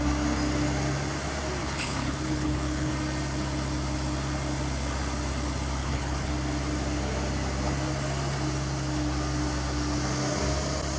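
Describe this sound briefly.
CAT 305.5E2 mini excavator's diesel engine running steadily under working load, with a steady hydraulic whine as the boom and bucket dig through wet dirt. A thin high whistle joins the whine late on.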